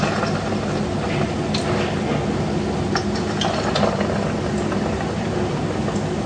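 Hot oil sizzling steadily around balls of fish surimi paste deep-frying into satsuma-age, with scattered sharp crackles.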